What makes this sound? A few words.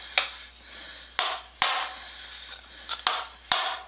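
ferrule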